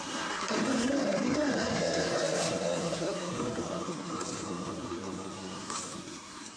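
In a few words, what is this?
engine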